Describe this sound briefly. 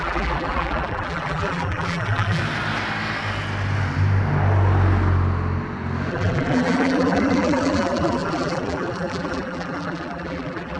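Airliner jet engines running, rising and falling in swells: the Boeing 747-400F freighter's four engines as it taxis onto the runway.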